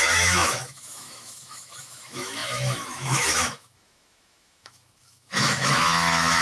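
Dremel rotary tool running and sanding a cork float, its pitch wavering as it bites into the cork. It stops a little after halfway for about two seconds, then starts again.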